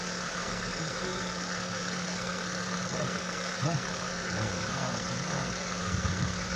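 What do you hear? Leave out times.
Kia petrol engine idling steadily, heard close up in the open engine bay.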